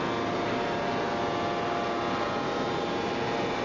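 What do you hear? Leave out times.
Hydraulic machinery of a 1250-ton open-die forging press running: a loud, steady mechanical din with several steady humming tones.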